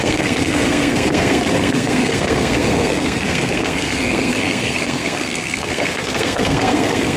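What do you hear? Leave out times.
Electric mountain bike ridden down a dirt trail: tyres running over dirt and pine needles, with the bike rattling and knocking over bumps.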